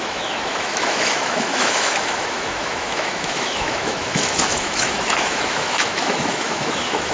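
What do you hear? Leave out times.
Fast river current rushing steadily over a gravel bed, with water splashing around a person wading and a landing net.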